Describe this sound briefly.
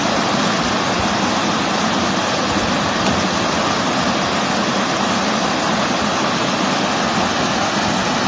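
Water rushing down a concrete spillway into a shallow channel, a steady, even rush of white water.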